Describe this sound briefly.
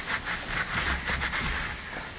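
Sponge rubbing back and forth over embossed metal to clean off oxidation.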